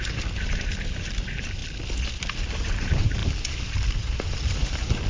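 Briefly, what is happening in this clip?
E-mountain bike riding down a rocky dirt trail: wind buffeting the microphone and tyres rumbling over stones, with frequent clicks and rattles from the bike.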